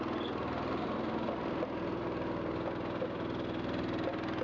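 Small boat engine running steadily under way, a constant drone with a fast, even beat.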